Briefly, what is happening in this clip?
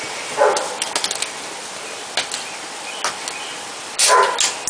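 Plastic Lego baseplates and bricks being handled: scattered clicks and knocks.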